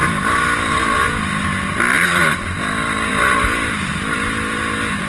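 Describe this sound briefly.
Honda CRF250R's single-cylinder four-stroke engine revving hard, its pitch rising and falling over and over as the rider accelerates and backs off.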